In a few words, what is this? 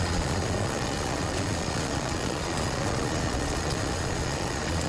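kitchen noise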